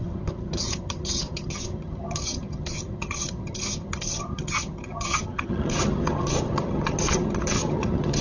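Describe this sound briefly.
Shimano Miravel spinning reel being taken apart by hand.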